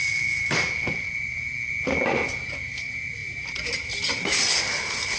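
A stainless steel bowl knocking and scraping against a plastic bucket while scooping coarse salt, the salt rustling as it is dug. A handful of separate clinks and knocks, the loudest about one and a half seconds in.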